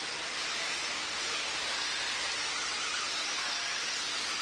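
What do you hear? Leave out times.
A pack of radio-controlled stock-class racing trucks running laps on an indoor dirt track: a steady, high-pitched hiss and whine of their motors, gears and tyres.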